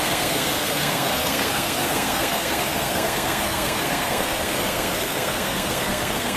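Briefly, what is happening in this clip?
Waterfall pouring off a rock overhang and splashing onto the rocks below.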